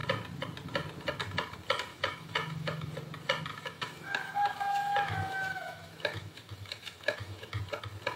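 A wire whisk stirs thin batter in a bowl, its wires ticking faintly against the bowl about three or four times a second. About halfway through, a rooster crows once faintly in the background, a long call that falls away at the end.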